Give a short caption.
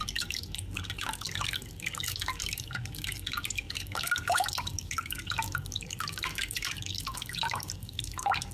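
Water dripping.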